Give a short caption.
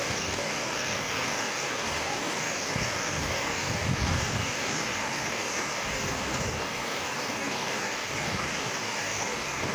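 Small waterfall splashing down a granite rock cleft: a steady rush of falling water, with a few brief low rumbles.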